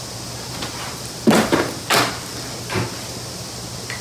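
Craft tools and supplies handled on a tabletop: a few scattered light clicks and knocks in a quiet room, the loudest about one and a half seconds in.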